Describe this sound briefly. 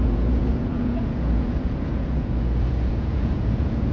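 Steady low rumble with an even hiss over it.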